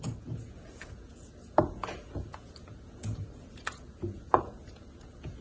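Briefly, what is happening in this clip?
Wooden spoon stirring thick soup in a stainless steel pot, with scattered light knocks and scrapes against the pot.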